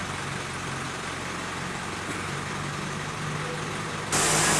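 A motor vehicle's engine running steadily with a low hum. About four seconds in, the sound cuts suddenly to a louder rush of wind noise.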